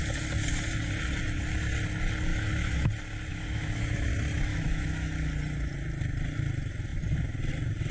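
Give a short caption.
ATC three-wheeler engine running while being ridden.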